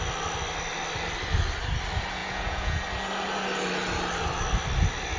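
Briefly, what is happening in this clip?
EGO POWER+ battery power head with its 22-inch bristle brush attachment running steadily, the spinning brush sweeping dead grass off a lawn in a light spring cleanup.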